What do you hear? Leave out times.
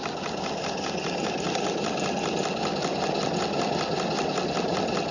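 Maxitrak 1-inch-scale live-steam Burrell traction engine running on the spot, its cylinder exhausting in a fast, even rhythm.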